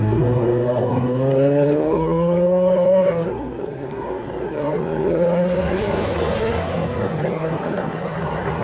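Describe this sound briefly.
High-performance supercar engines revving and accelerating hard in a series of short clips, each cut off suddenly. The first is a Ferrari Enzo's V12 pulling away in traffic, its pitch climbing through the gears and dropping at each shift.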